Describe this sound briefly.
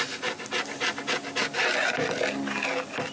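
A small metal blade scraping across a wooden board top in a quick series of short strokes, a few of them sharper and louder.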